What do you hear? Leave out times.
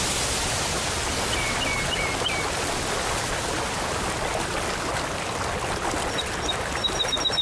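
Steady wash of water with birds chirping over it.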